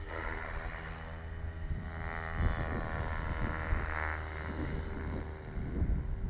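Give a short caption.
Align T-Rex 600E electric RC helicopter flying, its rotor and motor whine sweeping up and down in pitch as it manoeuvres.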